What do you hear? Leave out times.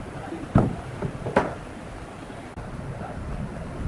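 Pine frame pieces knocking on the workbench a few times.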